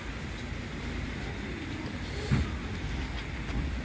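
Steady rumble of street traffic, with a brief thump about two and a half seconds in.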